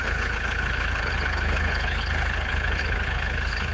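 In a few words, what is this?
engine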